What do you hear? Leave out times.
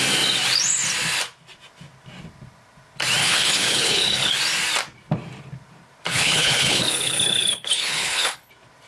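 Cordless drill with a countersink bit boring a series of pilot holes into a hard maple plate.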